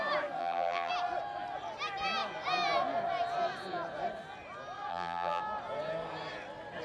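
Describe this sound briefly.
Sideline crowd at an amateur gridiron game shouting and cheering.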